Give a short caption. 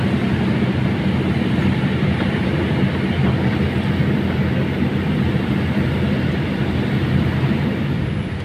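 Kobelco crawler excavator's diesel engine running with a steady low hum.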